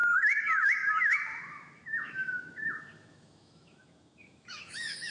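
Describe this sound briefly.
Masked laughingthrush (poksay hongkong) calling in loud phrases of rapid, repeated sweeping notes, with short pauses between them.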